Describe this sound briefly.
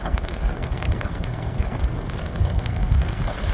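Wind rumbling on the microphone in uneven gusts.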